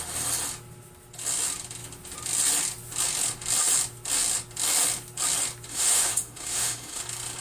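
Roller blind's bead chain pulled hand over hand, the clutch mechanism rattling with each pull: about a dozen rasping strokes, roughly two a second, stopping shortly before the end.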